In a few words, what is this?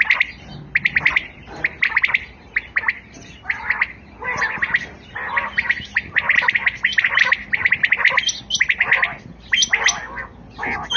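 quail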